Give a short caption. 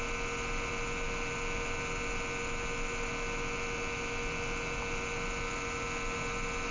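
Steady electric hum with a constant tone from gas-detector calibration equipment running during a methane calibration step.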